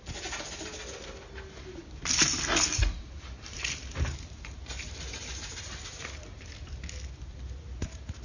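Sphynx kitten scrabbling and pouncing on a folded quilted blanket and batting a small plastic bottle: bursts of fabric rustling and claw scratching, with a couple of sharp knocks.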